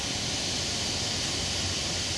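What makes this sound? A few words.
ambient noise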